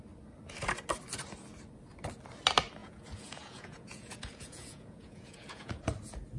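Paper notebook pages being handled and turned: a few brief rustles and soft taps, the sharpest a little before the middle, with quiet room tone between.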